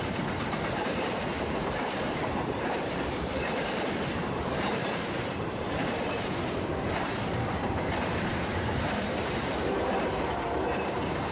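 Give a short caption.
Double-stack intermodal freight cars rolling past at speed, a loud steady rumble with the wheels clacking over the rail in an even rhythm.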